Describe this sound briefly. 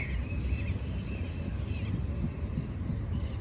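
Outdoor lakeside park ambience: a steady low rumble with faint, drawn-out bird calls over it at times.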